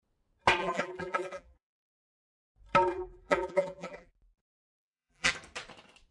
Wood Falling - 4 Drops
Me dropping a wooden batten on my driveway at various heights. I did it around 21:30 so there would be no traffic or bird noises etc. Nice clean sound.
If not, that's fine 😊
The more the merrier. Thanks